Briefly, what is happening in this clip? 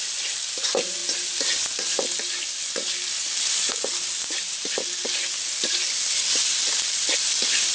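Chicken livers sizzling in a hot metal wok while a wooden spatula stirs them. The spatula knocks and scrapes against the pan in frequent short strokes.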